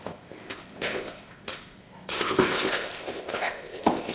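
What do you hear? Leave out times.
Chunky platform-soled leather boots stomping and grinding on the broken pieces of a model car.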